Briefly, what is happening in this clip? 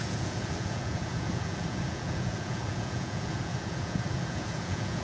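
Steady road and engine noise of a moving car, heard from inside the cabin.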